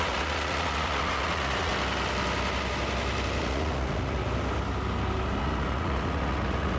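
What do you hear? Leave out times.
Atlas Copco QAS 150 diesel generator set running steadily at constant speed, a deep even hum with engine clatter.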